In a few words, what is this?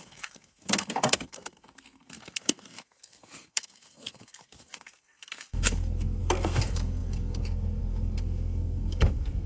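vehicle engine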